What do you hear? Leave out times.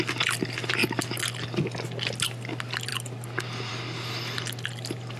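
Close-miked wet chewing of a mouthful of soft food, mushrooms and onions in sauce, with smacking mouth clicks.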